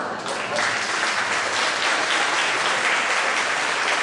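Audience applauding, swelling up over the first second and then holding steady.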